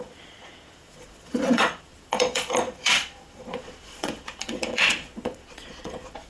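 Metal clinks, clicks and rubbing of hand work on a router: a straight bit slid into the collet and an open-end wrench fitted onto the collet nut. The sounds come as a handful of short, sharp clicks with quiet gaps between them.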